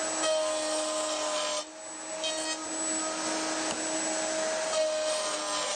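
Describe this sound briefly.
Circular saw mounted in a Triton Workcentre, running steadily with its dust extractor, starting up at the outset. About five passes of board through the blade cut finger joints, each a rougher rasping over the steady whine, the motor pitch sagging slightly under load.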